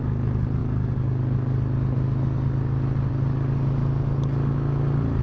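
Harley-Davidson Low Rider S V-twin engine running steadily under way while cruising. Its note shifts slightly near the end.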